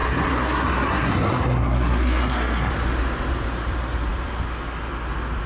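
Wind rushing over a handlebar-mounted camera's microphone as a mountain bike rolls along, a steady low rumble with a hiss above it that swells about one and a half seconds in and then eases off.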